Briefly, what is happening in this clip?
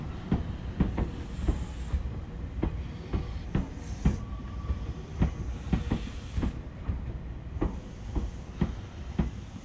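Nankai Rapi:t train rolling slowly.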